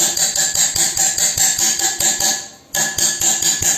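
Rapid, even tapping of a hard object on a hard surface that rings slightly, about five taps a second, with a short pause about three seconds in.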